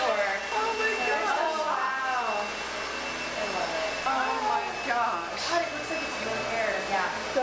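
Several women's voices exclaiming and laughing over one another, over a steady rushing background noise.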